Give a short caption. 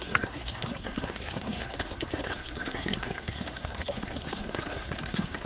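Steady rain falling, a continuous hiss dotted with many separate drop hits, with water running off.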